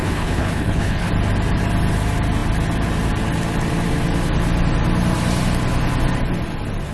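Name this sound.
vehicle engine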